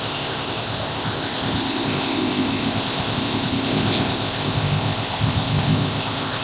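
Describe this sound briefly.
Steady engine noise of heavy machinery: lattice-boom crawler cranes running as they hold and lift a precast concrete bridge girder.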